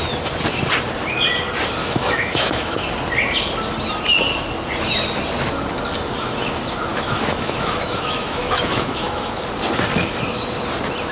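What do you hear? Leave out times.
Outdoor ambience with birds chirping throughout, broken by intermittent handling sounds.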